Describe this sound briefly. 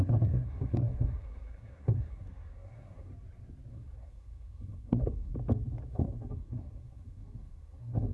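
Underwater sound picked up by a GoPro Hero3 in its waterproof housing as it moves through seawater: muffled low water surges coming in irregular bursts, with sharp clicks and knocks scattered through them.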